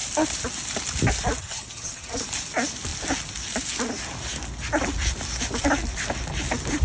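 Short, scattered animal squeaks and calls, sometimes several a second, over a low rumble.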